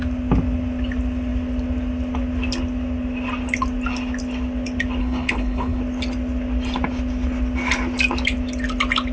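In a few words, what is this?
water drip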